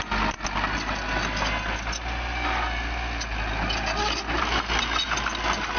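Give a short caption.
Mini crawler bulldozer's diesel engine running steadily as the dozer pushes dirt and rock, with a wavering higher whine that comes and goes several times.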